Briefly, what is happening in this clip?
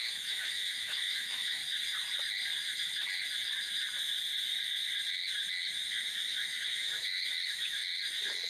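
A dense night chorus of frogs calling: a steady, unbroken drone.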